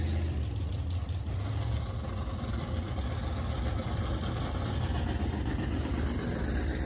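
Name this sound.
racing engine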